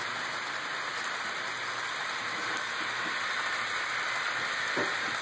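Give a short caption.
HO-scale model coal train of hopper cars rolling along the layout's track, a steady rolling hiss of many wheels on the rails.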